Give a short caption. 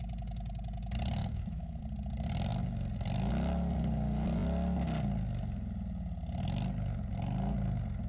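Harley-Davidson Tri Glide Ultra V-twin engine running through aftermarket Rush 4-inch exhaust pipes.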